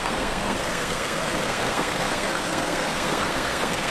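Small waterfall spilling over rock into a creek pool: a steady rush of falling water.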